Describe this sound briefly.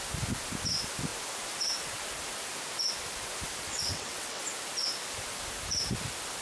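Outdoor woodland ambience.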